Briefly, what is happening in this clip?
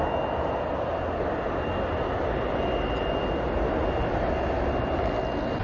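Military fighter jets taking off: loud, steady jet engine noise with a deep rumble.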